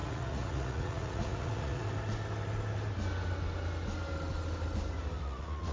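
Steady, loud, low engine drone like a heavy truck, with a thin whine that slides down in pitch about two and a half to five and a half seconds in.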